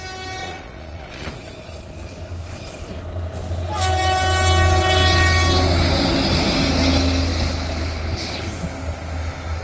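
Self-propelled railway track maintenance machine passing close by. Its horn sounds briefly at the start and again for about two seconds around three and a half seconds in, over a low engine rumble that grows loud as it passes. After that come the noise and rattle of the machine running along the rails.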